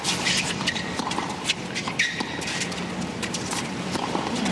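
Tennis rally on a hard court: a serve and the ball being struck back and forth by rackets, with sneakers squeaking on the court and a crowd murmuring in the background.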